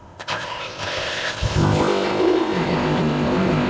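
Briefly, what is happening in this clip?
Ferrari Testarossa's 4.9-litre flat-12 starting.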